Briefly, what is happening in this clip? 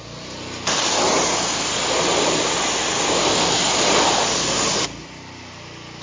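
Pressure washer spray hitting a zero-turn mower to rinse off cleaning foam, a loud steady hiss over a low running hum.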